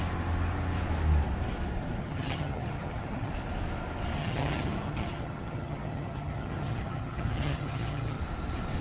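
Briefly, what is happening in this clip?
Cummins ISB 5.9 CNG engine of a Startrans President FE cutaway bus, heard from inside the cabin.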